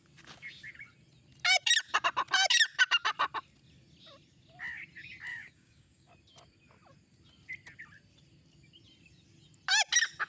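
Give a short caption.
Grey francolin calling.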